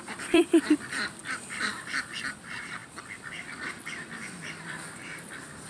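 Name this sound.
duck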